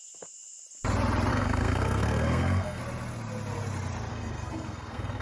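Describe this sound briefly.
Small electric motors of miniature DIY model tractors running through their gearing.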